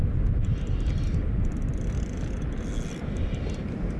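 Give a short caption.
Wind rumbling steadily on an outdoor camera microphone, with a few faint, sharp ticks.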